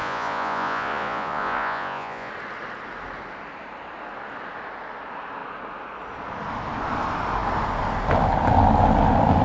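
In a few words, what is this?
ice scraper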